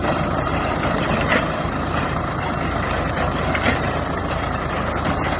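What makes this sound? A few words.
tractor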